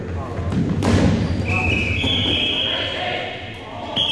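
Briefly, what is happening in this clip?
Dodgeballs thudding and bouncing on a hardwood gym floor, echoing in the hall, with players' voices calling out.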